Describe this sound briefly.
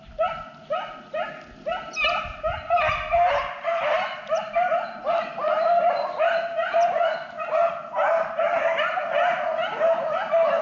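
A pack of rabbit-hunting dogs baying, many voices overlapping.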